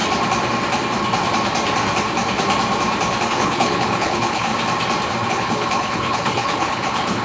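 Electric espresso coffee grinder running as it grinds beans, a steady motor whine over a gritty hiss that stops abruptly near the end.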